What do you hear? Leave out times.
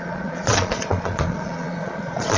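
Ig-Max 1607 500W PC power supply running with a steady low hum and a faint high tone. Irregular clicks and knocks sound over it.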